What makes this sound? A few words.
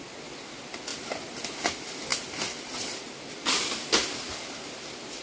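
branches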